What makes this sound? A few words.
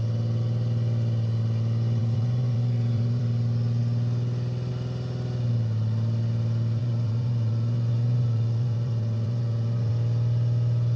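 car engine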